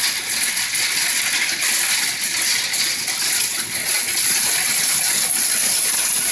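Small ice pellets falling: a dense, steady crackle of countless tiny hits.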